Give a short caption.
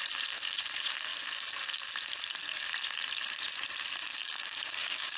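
A chicken leg frying in a shallow pan of hot oil, with a steady dense sizzle and crackle that grows slowly louder.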